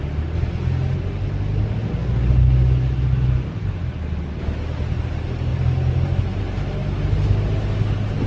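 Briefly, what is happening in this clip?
Volvo B5LH hybrid double-decker bus heard from inside the lower deck.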